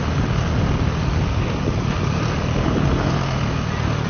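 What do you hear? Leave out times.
Motorbike engine running steadily while riding at town speed, with wind and road noise over the low engine hum.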